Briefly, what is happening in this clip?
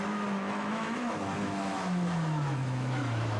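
Renault Clio rally car's engine revving hard, its pitch climbing and dropping again and again as the driver accelerates, shifts and lifts.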